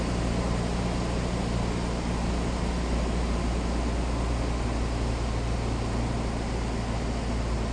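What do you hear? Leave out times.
Small propeller plane's engine and propeller heard from inside the cabin, running steadily at cruise power.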